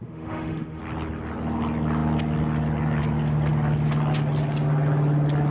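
A steady engine drone with an even pitch, growing louder over the first two seconds and then holding, with light clicks over it.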